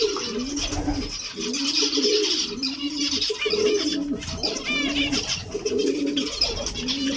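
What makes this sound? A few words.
birds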